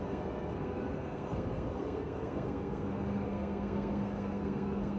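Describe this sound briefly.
Vertical turret lathe running with a steady machine drone.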